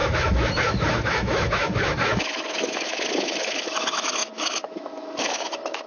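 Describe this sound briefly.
Handsaw cutting through a thin round log of green tree trunk.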